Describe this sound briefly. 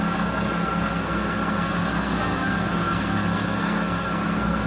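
Fishing boat's machinery (engine and deck line hauler) running with a steady drone and several unchanging tones, with a few faint clicks.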